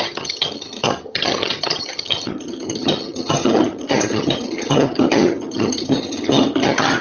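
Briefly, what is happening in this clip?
Glass marbles rolling along a wooden marble run, a rumbling roll broken by quick clattering clicks as they hit the wooden blocks and drop between chutes.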